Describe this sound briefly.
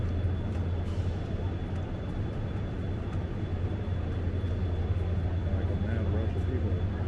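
Steady low hum of a KTX high-speed train standing at the platform, with the voices and footsteps of passengers walking along it.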